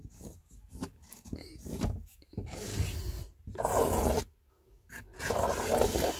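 A hand rubbing and pressing across a film-covered aluminium composite panel to bed it onto glue, in several irregular scraping strokes of about a second each.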